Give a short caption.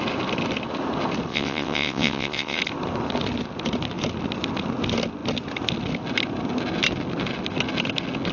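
Cabin noise inside an APR Stage 1–tuned Mk6 Volkswagen Golf GTI at track speed: the turbocharged 2.0-litre four-cylinder engine running under load over steady tyre and road noise. Small clicks and rattles are scattered throughout.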